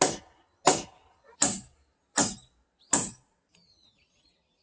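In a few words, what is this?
hammer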